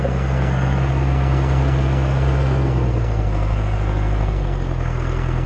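Schwing BPA750 trailer concrete pump's engine running steadily; its note drops slightly about two and a half seconds in.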